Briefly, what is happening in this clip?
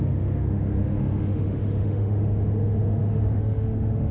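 Motorboat running at speed across calm water: a steady engine hum mixed with wind and hull-on-water noise.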